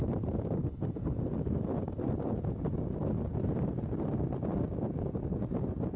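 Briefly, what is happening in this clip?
Strong wind buffeting the microphone.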